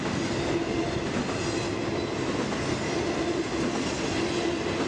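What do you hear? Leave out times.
Railroad cars of a long train rolling steadily past, with a continuous wheel-on-rail rumble and clickety-clack.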